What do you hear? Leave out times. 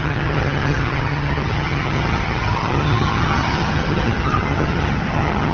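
Steady wind buffeting the microphone over surf washing onto a sand beach, a low rumbling noise with no clear tone.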